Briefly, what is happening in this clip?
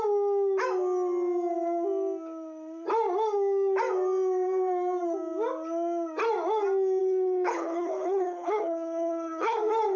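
Two basset hounds howling along with a rotating public-address warning siren.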